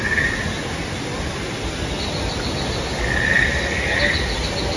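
Insect-like chirping and trilling calls over a steady outdoor background. A swelling chirp sounds at the start and again about three and a half seconds in, and a fast ticking trill runs from about two seconds in.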